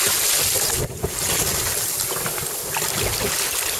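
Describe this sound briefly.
Wind buffeting the microphone over the rush of the sea against a boat.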